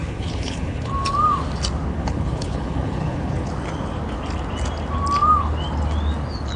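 A bird repeats a short whistled note that rises and then dips, twice about four seconds apart, with a few higher chirps, over chewing and mouth clicks close to the microphone.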